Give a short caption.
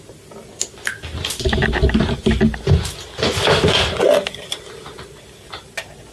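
Crackling, scraping and knocking handling noises from a clear acrylic box being handled on a plywood worktable.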